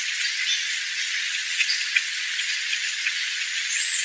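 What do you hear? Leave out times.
Jays pecking at seed on gravel: scattered light clicks over a steady hiss.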